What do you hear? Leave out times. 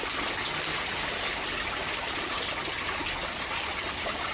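Water trickling steadily, like a small stream.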